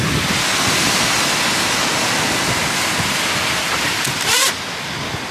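Surf washing on the beach with wind on the microphone, a steady rushing hiss. About four seconds in comes a short rising, wavering squeal, the loudest moment, and after it the rush is quieter.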